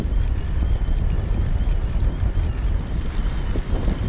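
Strong headwind buffeting the microphone of a moving recumbent trike, a steady low rumble.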